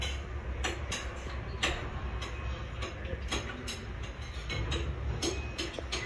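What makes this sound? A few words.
clicks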